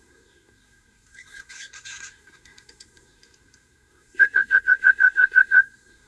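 Eastern rosella calling: a short burst of harsh chattering about a second in, then a quick, loud run of about nine clear piping notes on one pitch about four seconds in, with chattering starting again near the end.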